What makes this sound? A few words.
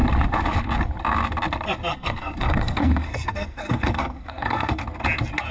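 glider landing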